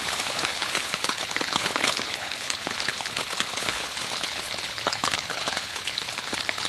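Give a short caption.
Steady rain falling on the tarp overhead: a constant hiss with many separate drop hits throughout.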